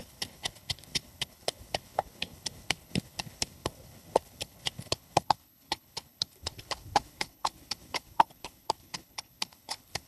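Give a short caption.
Wooden pestle pounding chilies in a wooden mortar.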